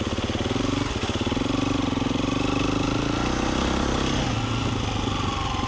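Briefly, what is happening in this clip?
Husqvarna FE350 four-stroke single-cylinder dirt bike engine running under way, its revs rising and falling as it is ridden.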